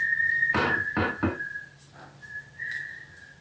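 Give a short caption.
A thin, high whistling tone held at one steady pitch, breaking off and coming back several times.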